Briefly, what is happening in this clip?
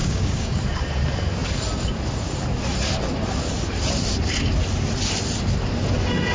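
City street ambience.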